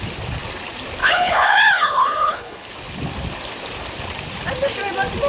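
Steady rush of running water, with a high, wavering cry from a person lowering herself into freezing pool water, its pitch going up and down for about a second and a half starting about half a second in.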